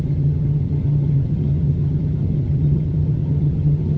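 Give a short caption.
Steady low rumble of a Boeing 777-300ER's GE90 turbofan engines at low thrust, heard inside the cabin while the airliner taxis, with a faint steady whine above it.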